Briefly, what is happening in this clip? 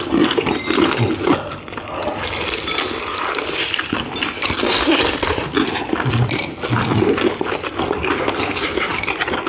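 Fried chicken drumsticks being eaten by several people: irregular crunching bites and chewing, with dishes and glasses clinking and the splash of drinks.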